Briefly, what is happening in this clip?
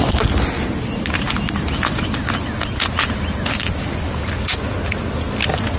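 Small metallic clicks and rattles of a Chiappa Rhino revolver being reloaded: cylinder swung out and fresh cartridges released into it from a 3D-printed squeeze-tab speed loader.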